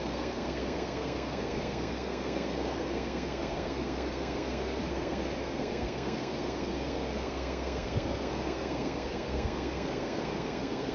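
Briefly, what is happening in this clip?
A shallow river running over stones: a steady rushing of water.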